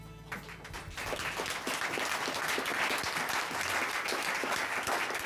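Audience applauding: many people clapping, starting about half a second in and quickly building to dense, steady applause.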